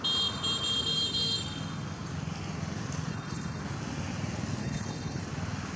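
Steady road traffic noise, with a vehicle horn sounding in a few short pulses for about a second and a half near the start.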